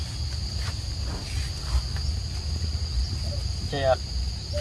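Insects making a steady, high-pitched drone over a low rumble. About three and a half seconds in there is a short pitched call.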